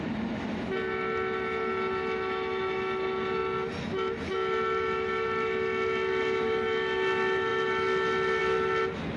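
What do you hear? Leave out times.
Diesel passenger trains running side by side at speed, with a steady rumble of wheels on the rails. A two-note diesel locomotive horn sounds over it.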